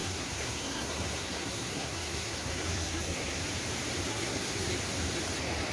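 Steady, even rushing of a waterfall.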